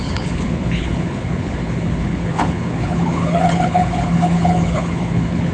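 Metro-North M7A electric commuter car standing at the platform with a steady low hum. About two seconds in there is a click, then a side door slides open with a rising whine that holds for about a second and a half and stops.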